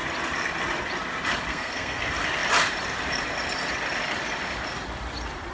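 Amphibious tour bus engine running as the bus drives away, with two short knocks, one about one and a half seconds in and one near three seconds in.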